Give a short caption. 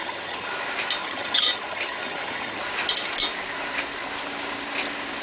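Small metal case-trimmer pilots clicking and clinking as they are set one by one into the holder holes along the base of a Lyman Universal case trimmer.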